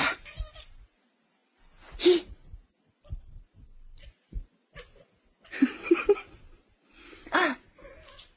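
A cat meowing in a few short calls, mixed with bursts of a person's laughter.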